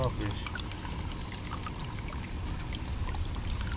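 Water trickling into a bait tank from its pump hose, over a steady low hum.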